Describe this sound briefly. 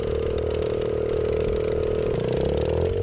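Small single-cylinder minibike engine running steadily under way, heard from the rider's own saddle.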